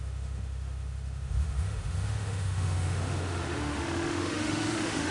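Porsche 911's air-cooled flat-six engine idling, then, after a thump about one and a half seconds in, pulling away with the engine note rising and tyre noise building, fading near the end.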